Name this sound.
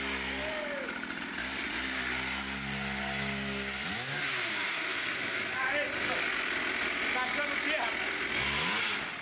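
mini motorcycle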